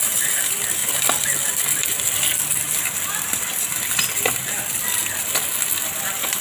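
Fish sizzling and crackling over the fire on a wire grill grate, with metal tongs clicking against the grate and fish as they are turned. One sharper click comes about one and a half seconds in.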